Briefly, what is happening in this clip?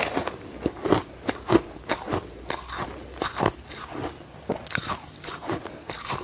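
Close-miked crunching and chewing of ice in the mouth.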